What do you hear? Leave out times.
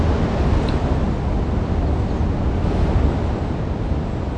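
Ocean surf washing steadily on a beach, with wind rumbling on the microphone.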